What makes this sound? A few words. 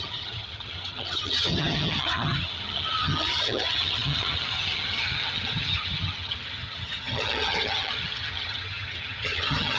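waves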